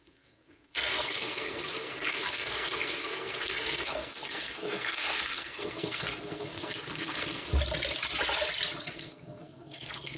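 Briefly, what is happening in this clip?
Kitchen tap running into a sink while cloth rags are rinsed and wrung out. Before that come faint scattered clicks, a shorter stretch of running water, and a single loud clank from the steel bowl.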